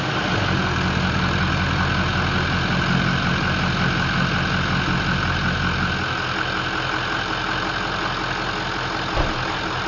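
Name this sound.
diesel engine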